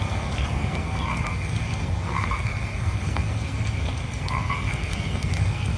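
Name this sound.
frogs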